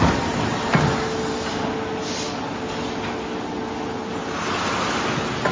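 Plastic egg-tray forming machine running: a steady mechanical hum with a held tone, sharp knocks at the start and about a second in, and more clatter near the end.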